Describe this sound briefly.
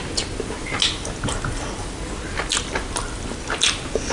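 Close-up eating sounds: a person biting and chewing mouthfuls of biryani rice and mutton, with frequent irregular mouth clicks and smacks.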